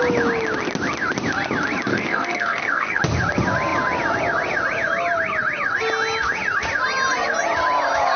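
Car alarm wailing in a fast up-and-down warble, about three rises and falls a second, with fireworks bangs cracking over it and a falling firework whistle at the start.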